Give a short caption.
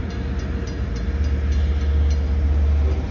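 LIRR diesel locomotive running as it pulls away through a grade crossing, with the crossing warning bell ringing in quick, even strokes. A heavy, gusting low rumble of wind on the microphone lies over it.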